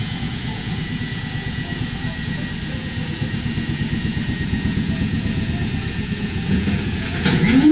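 Electric drill running with a fast, rhythmic clatter and a steady whine as it drives a punching glove. About seven seconds in comes a clunk, then a DeWalt thickness planer's motor spins up with a rising whine and settles into a loud, steady hum.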